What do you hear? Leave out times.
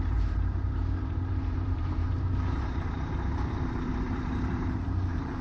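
Semi-truck diesel engine running at low revs while the rig reverses slowly.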